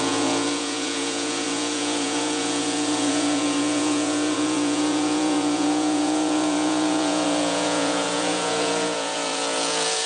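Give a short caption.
Pulling truck's engine at full throttle, dragging a weighted sled down the dirt track.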